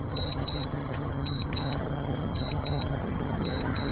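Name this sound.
drone controller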